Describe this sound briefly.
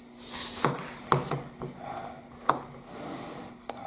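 Short blasts of hiss from a can of compressed air fired through a thin red straw, blowing wet alcohol ink across the painting.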